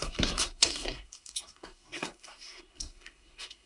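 Cardboard and a cardboard tube being handled and moved: rustling, scraping and light knocks, busiest in the first second, then a few scattered clicks.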